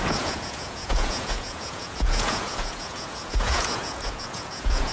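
Insects chirping in a fast, even pulse, with a soft crunch about once every second or so: an elephant's footfalls in dry grass and brush as it walks.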